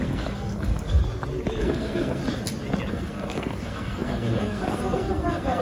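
Footsteps on cobblestones, with indistinct voices of people talking nearby.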